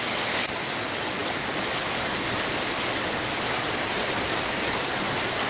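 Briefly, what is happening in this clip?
Small rocky stream rushing and splashing over stones in a steady, even wash of water noise.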